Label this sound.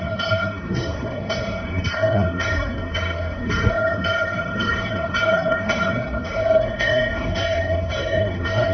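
locomotive bell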